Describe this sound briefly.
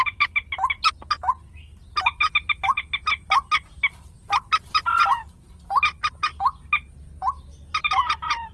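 Common moorhen calling.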